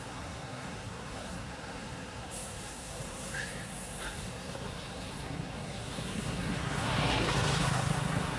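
A road vehicle passes by, its noise swelling to its loudest about seven seconds in and then fading, over a steady low background hum of traffic. Two short high chirps sound about three and four seconds in.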